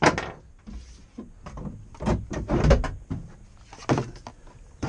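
A sharp clack about a quarter second in, then a series of irregular knocks, scrapes and heavier thuds as a plastic kayak and its tie-down strap are handled in a pickup truck bed under a raised hard bed cover.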